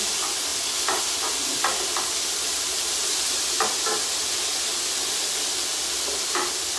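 Fajita filling frying in hot pans with a steady sizzle, while metal utensils scrape and tap against the pans a few times.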